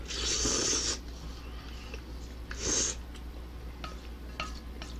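A person slurping instant ramen noodles and broth off a spoon: two loud slurps, about a second in and about three seconds in, with light clicks of chopsticks and spoon against the pot in between.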